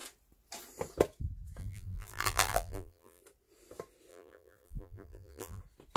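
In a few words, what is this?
packaging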